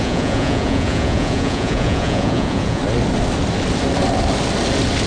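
Wind rushing and rumbling on the microphone outdoors: a steady, noisy rush with a fluttering low rumble.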